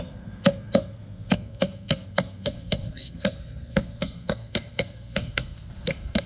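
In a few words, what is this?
hammer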